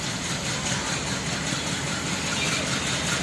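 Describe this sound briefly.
ALCO-design diesel-electric locomotive engine working under power as the train accelerates toward the listener, its low engine rumble growing steadily louder.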